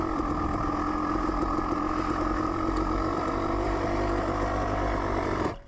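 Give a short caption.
Dirt bike engine running at a low, steady speed.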